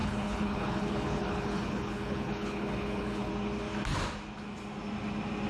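Commercial stainless-steel reach-in freezer's refrigeration unit running just after being plugged in: a steady hum with a low tone from the compressor and fan. A single sharp knock about four seconds in.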